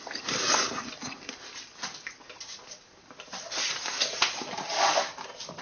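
Rustling and scraping of a paper drink cup and a cardboard takeaway box being picked up and slid across a wooden table, with small knocks. There is one short burst under a second in and a longer stretch of handling from about three and a half to five seconds.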